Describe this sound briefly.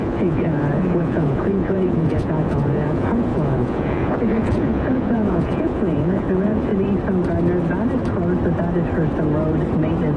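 A voice talking without a break from the car radio, a broadcast report, over steady road and tyre noise inside a car on a wet highway.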